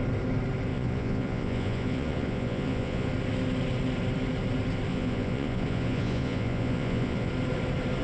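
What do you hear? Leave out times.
Combine harvester running steadily while harvesting standing corn with its corn head, heard from inside the cab. The engine and threshing machinery make an even, unbroken hum with a few constant tones.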